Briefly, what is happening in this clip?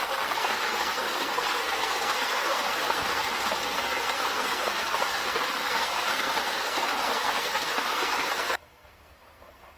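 Brook water trickling faintly.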